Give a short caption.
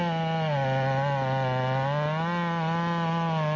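Two-stroke chainsaw cutting into a sonokeling (Indonesian rosewood) log, its engine pitch sagging and recovering again and again as the bar bites and eases under load.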